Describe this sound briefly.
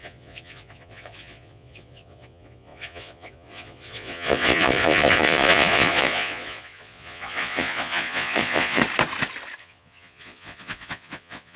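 Toulouse geese bathing in a plastic kiddie pool.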